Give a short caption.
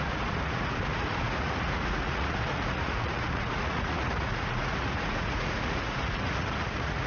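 Steady rush of wind and road noise on the microphone of a camera mounted on a motorcycle cruising along at road speed, with no let-up or change in pace.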